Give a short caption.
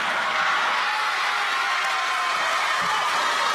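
Futsal ball kicked and bouncing on a wooden indoor court, with echoing shouts from players and spectators.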